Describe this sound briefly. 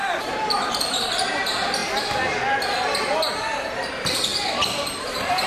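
Gymnasium crowd chatter and shouts from many voices during basketball play, with a basketball bouncing on the hardwood floor.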